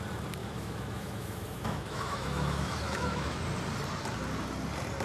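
UAZ off-road vehicle's engine running steadily while the truck is stuck in a bog, growing a little louder about one and a half seconds in.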